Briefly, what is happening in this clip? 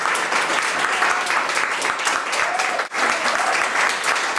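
Audience applauding.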